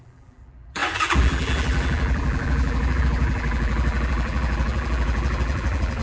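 Yamaha Kodiak ATV's single-cylinder four-stroke engine cranking briefly on the electric starter about half a second in, catching at once and then idling steadily with an even beat, until it cuts off abruptly near the end.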